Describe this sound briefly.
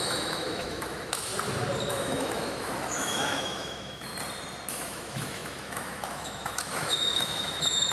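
Table tennis rallies: the ball clicks off paddles and table in quick back-and-forth exchanges, each hit ringing briefly in the hall.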